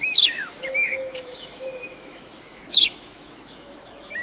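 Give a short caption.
Songbirds chirping and singing in short warbling phrases over a faint steady outdoor hiss.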